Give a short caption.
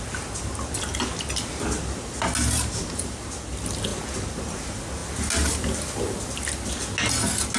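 Steel ladle clinking and scraping against a steel pan and a ceramic bowl as chicken soup is ladled out and poured into the bowl: several sharp clinks at irregular times, with quieter scraping and splashing between them.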